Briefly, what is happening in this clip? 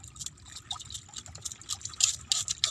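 Knife scraping the scales off a fish in quick, short, raspy strokes. Small waves lap and trickle over the rocks at the water's edge.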